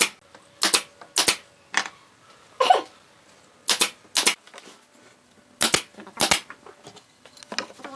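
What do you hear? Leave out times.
Pneumatic brad nailer firing nails into pine boards, sharp single shots at irregular intervals, about twenty in all.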